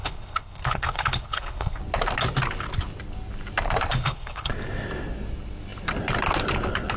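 Typing on a computer keyboard: four short bursts of keystrokes with pauses in between.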